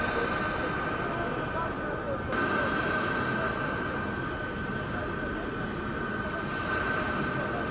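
Steady airport apron noise: a constant high whine over a low engine rumble, as a convoy of vans drives off. The sound steps abruptly about two and a half seconds in.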